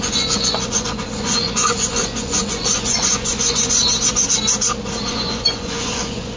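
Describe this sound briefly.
Felt-tip marker scratching on paper as an area is coloured in: faint, quick back-and-forth strokes in several runs with short pauses between.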